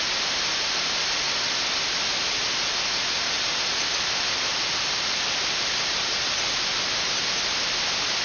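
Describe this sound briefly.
Continuous 8481 Hz sine-wave test tone, one high-pitched pure note held at a steady level, played to test or clear dust and water from a speaker.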